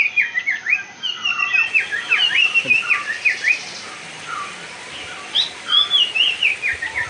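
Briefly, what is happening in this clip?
A songbird singing.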